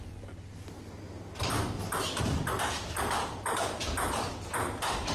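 Table tennis rally: the ball clicking sharply off the bats and the table in quick alternation, about three hits a second. The hits start about one and a half seconds in, after a short quiet moment.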